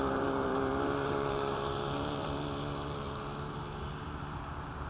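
Saito FA-62 four-stroke glow engine of an RC model plane running at high throttle on its takeoff roll, a steady pitch that slowly grows fainter as the plane runs away down the runway and lifts off.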